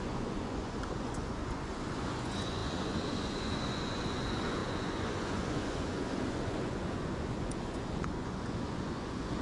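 Rough sea surf breaking and washing over rocks, a steady rushing with wind buffeting the microphone.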